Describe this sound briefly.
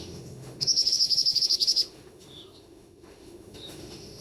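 Male scarlet minivet calling.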